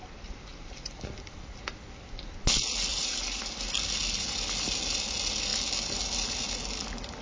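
Soft ticks and patter from a wild boar feeding at a corn bait drum, then a single loud sharp click a little under three seconds in, followed by a steady high hiss that stops just before the end.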